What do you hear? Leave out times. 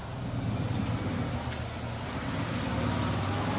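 A small car engine running at idle.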